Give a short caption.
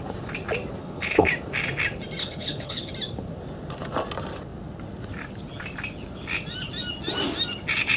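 A songbird singing a long run of quick, chattering chirps.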